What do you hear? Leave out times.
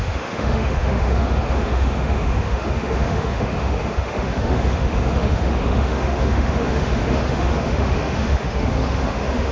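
Steady low rumble and rushing wind noise of a Tata 4830 16-wheel truck driving at highway speed, heard at the open cab window.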